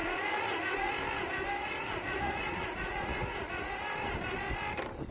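Starter motor cranking the four-cylinder flathead engine of a 1960s Massey Ferguson backhoe for a compression test on cylinder two. It turns over with a steady whine and stops about five seconds in. That cylinder reaches only a little under 90 psi against about 120 on the other three, which the owner guesses may be a valve not closing all the way.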